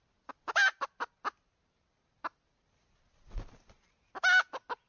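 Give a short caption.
Red junglefowl hen cackling.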